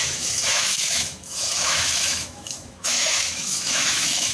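Puffed rice being tossed and mixed by hand with chopped vegetables in a steel bowl: a rustling in repeated surges, about one a second.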